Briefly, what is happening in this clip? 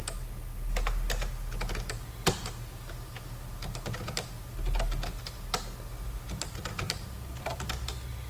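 Typing on a computer keyboard: irregular keystrokes, some in quick runs, others spaced out, over a steady low hum.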